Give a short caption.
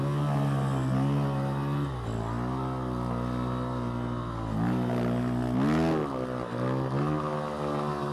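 Yamaha YZ250F motocross bike's four-stroke single-cylinder engine revving up and down in repeated surges as it is ridden under load through a waterlogged marsh ditch.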